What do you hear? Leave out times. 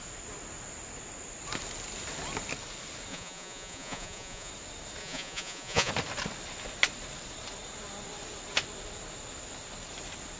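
A thin steady high insect drone with scattered small clicks and knocks.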